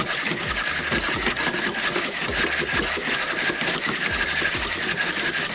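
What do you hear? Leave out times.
Shimano Sienna 1000 spinning reel cranked fast, its gears and rotor making a steady whirr as braided line winds onto the spool.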